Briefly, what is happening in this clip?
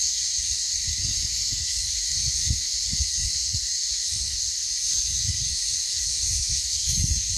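A steady, high-pitched drone of insects in surrounding bushland.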